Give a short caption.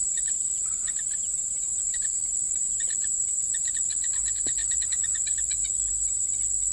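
Steady high-pitched trill of crickets and other night insects.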